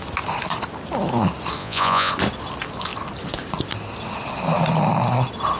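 Small dog breathing noisily and sniffing close to the microphone, with short clicks throughout and a longer, louder breath about five seconds in.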